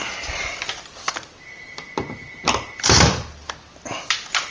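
Clicks and knocks of vertical blind fittings being handled and fitted at the door frame, with one sharp knock about three seconds in. A faint thin whine sounds twice.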